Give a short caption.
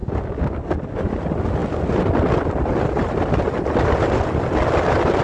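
Small birds chirping in short repeated calls over a low hum.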